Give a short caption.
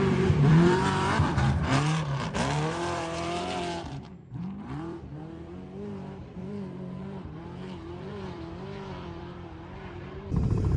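Desert race trucks passing one after another, engines revving hard with the pitch rising and falling as they power through.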